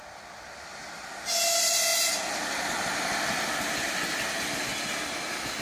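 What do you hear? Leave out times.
ChS7 electric locomotive and its passenger coaches passing at speed, the locomotive coasting with its pantographs lowered.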